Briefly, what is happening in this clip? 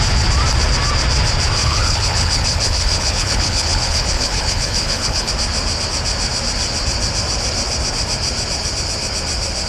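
Insects chirring steadily in a high, rapidly pulsing tone.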